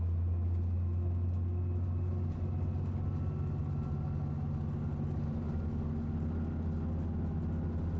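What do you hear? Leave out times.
Diesel engine and drivetrain of an Alexander Dennis Enviro400 Trident double-decker bus under way, heard from inside the passenger saloon: a steady low drone.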